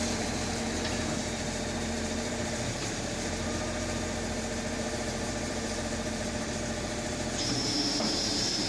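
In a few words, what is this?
machine engine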